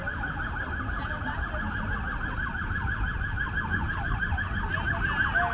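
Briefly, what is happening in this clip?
Cicadas buzzing.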